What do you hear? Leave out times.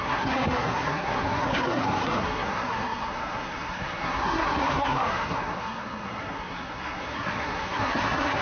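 Road traffic ambience: vehicles passing by, the noise swelling and fading several times as each one goes past.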